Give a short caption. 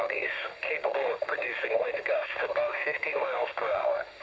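NOAA Weather Radio broadcast voice reading a hazardous weather outlook about developing thunderstorms, played through a weather alert radio's small speaker. It sounds thin and narrow.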